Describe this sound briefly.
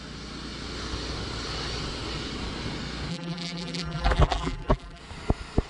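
Pressure washer running steadily, its wand spraying water onto wooden deck boards.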